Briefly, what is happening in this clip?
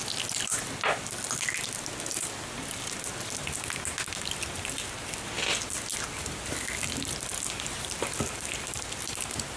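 Hand lotion squishing between hands as they are rubbed, squeezed and interlaced: irregular wet, sticky clicks and crackles.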